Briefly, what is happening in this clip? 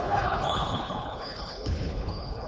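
A basketball bouncing repeatedly on a hardwood court during a pickup game, with players' voices echoing through a large gym.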